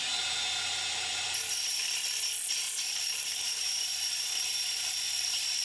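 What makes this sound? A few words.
milling machine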